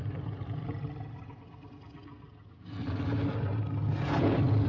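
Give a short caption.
Deep monster roars designed from processed lion roars. They come as long low-pitched swells.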